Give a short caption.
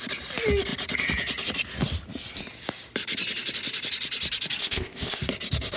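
Marker scribbling rapidly back and forth on cardboard, colouring in checkerboard squares, with a few dull knocks against the box.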